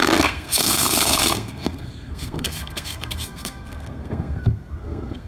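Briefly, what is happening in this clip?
Playing cards being handled on a felt table: a quick run of flicks and clicks as cards are dealt and picked up.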